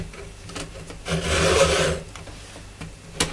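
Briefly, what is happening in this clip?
Stihl 2-in-1 chain filing guide, a 5.2 mm round file and a flat file in one holder, rasping across a 3/8 pitch chainsaw cutter, sharpening the cutter and filing down its depth gauge in the same strokes.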